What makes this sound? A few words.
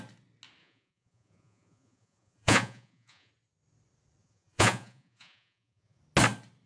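air rifle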